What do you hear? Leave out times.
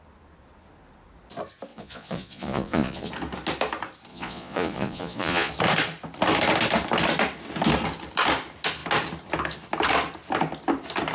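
An empty plastic water bottle crackling and clattering on a hard floor as a West Highland White Terrier paws and noses it about.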